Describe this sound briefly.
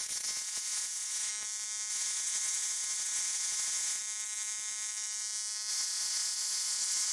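Flyback transformer on a 555-timer ignition-coil driver running with a steady high-pitched buzz and a hiss of corona discharge at its high-voltage lead, with a few faint snaps.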